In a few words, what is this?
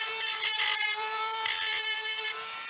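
rotary tool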